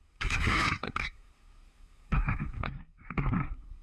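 Handling noise from the camera being gripped and turned by hand: a loud rush of rubbing and scraping, then two short clusters of clicks and knocks near the end.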